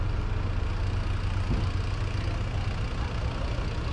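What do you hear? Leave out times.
Street traffic: a steady low vehicle engine hum, with a motor scooter riding past.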